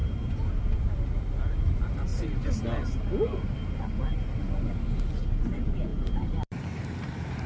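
Bus engine and road rumble heard from inside the passenger cabin, a steady low drone, with faint voices over it. It cuts off abruptly near the end and gives way to a quieter outdoor rumble.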